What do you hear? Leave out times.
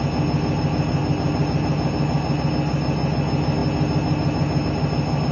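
Candy Grand'O Vita front-loading washing machine spinning steadily at about 400 rpm with a bulky duvet load that is a bit out of balance, a constant motor and drum hum with no change in speed.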